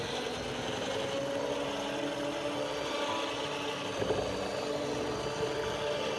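Electric hand mixer running steadily, its beaters churning cake batter of butter, sugar, eggs and milk in a glass bowl.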